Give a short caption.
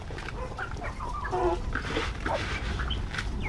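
A flock of domestic chickens clucking continuously.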